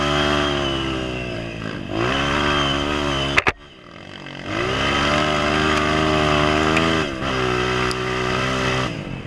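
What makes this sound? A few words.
dirt bike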